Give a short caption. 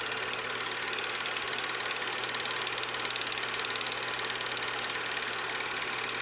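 Steady running noise of a film projector: an even mechanical whirr over a constant low hum. It stays unchanged through the picture's cuts.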